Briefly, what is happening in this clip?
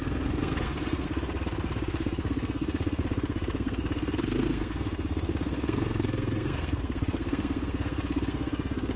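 Yamaha enduro motorcycle engine running continuously as the bike is ridden over a dirt trail.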